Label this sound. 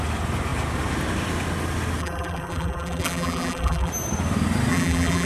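traffic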